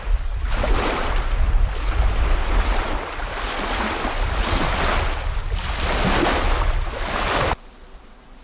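Small wind-driven waves lapping and washing onto a sandy lake shore, swelling and falling every second or two, over wind rumbling on the microphone. The sound cuts off suddenly near the end.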